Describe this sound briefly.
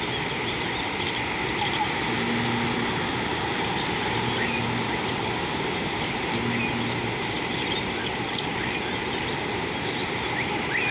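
Steady outdoor background hiss with many brief, high chirps of birds scattered across it, and a low hum that fades in and out several times.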